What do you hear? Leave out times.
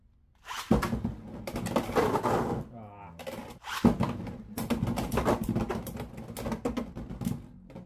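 Beyblade X spinning tops clattering in a plastic stadium: a dense run of rapid clicks, scrapes and hard knocks as they strike each other and the walls.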